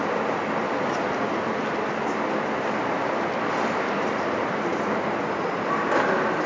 tondatei.de: hamburg, bremer reihe - straßenatmo